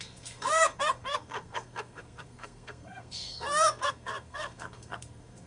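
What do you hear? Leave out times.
Blue-headed pionus parrot laughing.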